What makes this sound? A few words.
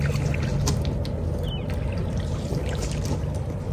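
fish splash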